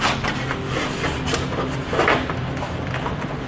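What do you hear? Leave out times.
Hands rubbing and pressing a fiberglass fender flare and its rubber gasket against the fender edge, with a few short scuffs and knocks.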